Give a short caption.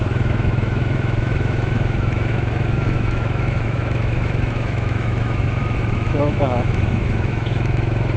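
Motorcycle engine running steadily while riding, with wind on the microphone.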